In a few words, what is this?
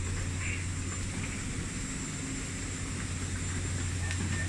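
aircraft air conditioning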